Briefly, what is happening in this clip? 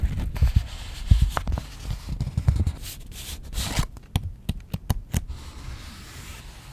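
Close-miked ASMR handling of stationery: crinkling, crackling and tearing of washi tape and a clear plastic sticker sleeve, with many small sharp clicks.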